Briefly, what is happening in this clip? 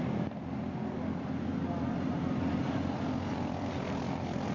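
Small single-cylinder engines of several quarter-midget race cars running together at racing speed around a short oval. The sound is a steady, dense buzz.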